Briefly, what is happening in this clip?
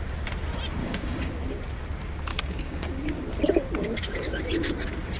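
Domestic pigeons cooing in a loft.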